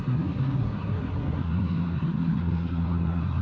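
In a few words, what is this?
diesel engine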